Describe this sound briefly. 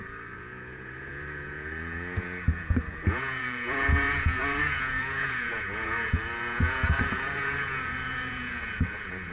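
Yamaha Blaster 200 quad's two-stroke single-cylinder engine revving up and down while riding, the pitch rising and falling with the throttle.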